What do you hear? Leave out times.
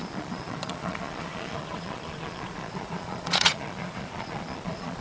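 A steady low engine hum, with a few sharp clicks or knocks scattered through it.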